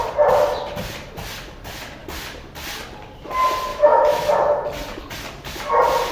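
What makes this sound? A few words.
dog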